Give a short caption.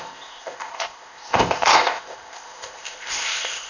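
Rabbits eating grass and dandelions close up: clicks and rustling of the greenery.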